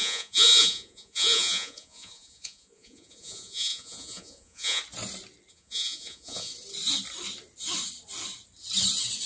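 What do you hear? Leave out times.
Servo motors of a 3D-printed robotic hand whirring in short, irregular bursts as its fingers open and close.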